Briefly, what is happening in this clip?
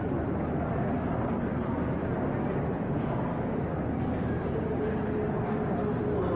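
Steady background chatter of many people mixed with the general noise of a large hall.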